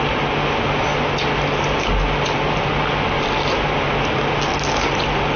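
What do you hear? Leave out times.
A person eating fried chicken with her hands, close up.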